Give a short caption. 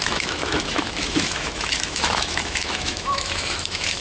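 Irregular crunching and rustling of footsteps and dog paws on a gravel trail and dry fallen leaves.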